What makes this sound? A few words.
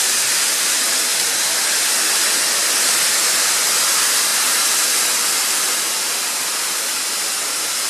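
wind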